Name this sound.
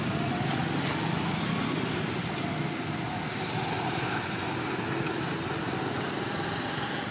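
background noise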